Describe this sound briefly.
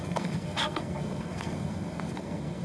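Hands working an earphone cable free of its tie on a cardboard packaging insert: scattered light clicks and rustles of card and cable, over a steady low hum.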